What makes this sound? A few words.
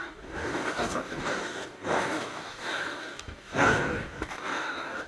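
breathing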